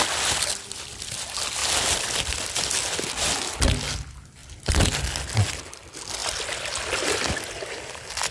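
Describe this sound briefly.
Shallow seawater sloshing and trickling in uneven swells, with a few sharp knocks.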